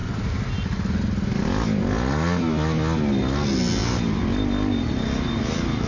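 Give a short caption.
Motorcycle engines running together in a close group.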